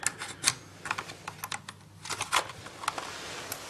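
Irregular light plastic clicks and taps from fingers handling a laptop's card-reader slot and a small plastic slot blank, several in quick succession.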